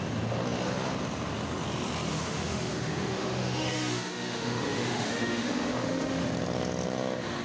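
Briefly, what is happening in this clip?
Busy highway traffic heard from a moving rider: motorcycle and other vehicle engines running over a steady rush of road noise.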